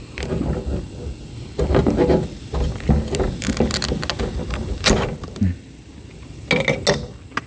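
Scattered clicks and knocks of camp cookware being handled and a hot lid being worked open, with one sharp knock about five seconds in and a quick cluster of clicks near seven seconds.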